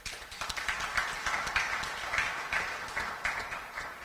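Audience applauding: many hands clapping at a steady level.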